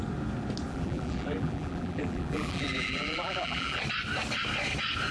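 Steam hissing as it is let into a small single-cylinder steam engine fed from a homemade vertical boiler, starting suddenly about halfway through and then breaking into quick, even chuffs as the engine begins to turn over. A dog gives a wavering whine just as the steam comes on.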